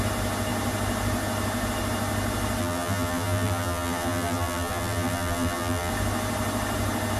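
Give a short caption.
Schulthess Spirit 6155 washing machine humming steadily, a constant low drone with a faint higher tone over it and no change in speed.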